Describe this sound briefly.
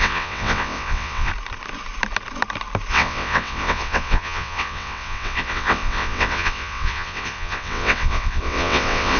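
Off-road dirt bike engine running with the throttle varying as the bike is ridden over a rough, wet woodland trail. Deep wind rumble and frequent knocks from the bumps sound on the on-board microphone.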